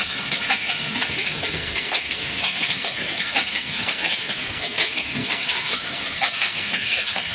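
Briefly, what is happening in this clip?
Pakistan Railways express passenger coaches passing at speed close by, a steady rushing rumble with a rapid clatter of wheels over the rail joints.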